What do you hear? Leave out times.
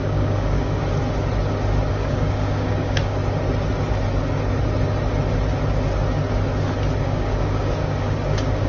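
Steady low electrical hum of a running kitchen appliance, under strawberry jam simmering in a stainless steel pot as a wooden spatula stirs it, with a few faint clicks.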